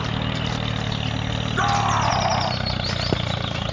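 Tractor engine running steadily at idle, a low even chug. About two seconds in, a short voice-like cry falls in pitch over it.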